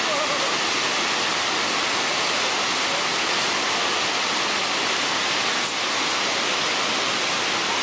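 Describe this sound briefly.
Whitewater of the Snake River's Wild Sheep Rapids rushing, a steady, unbroken noise of churning water.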